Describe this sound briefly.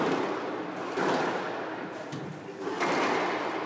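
Squash ball being struck during a rally: four sharp cracks of ball on racket and walls, each ringing on in the enclosed court.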